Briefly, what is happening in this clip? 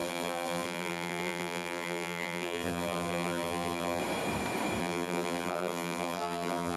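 Steady rushing noise with a low hum, from a large stove burner heating a wide kadai of oil for deep-frying gulab jamun.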